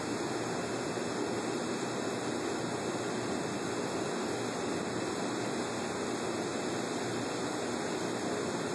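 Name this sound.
churning water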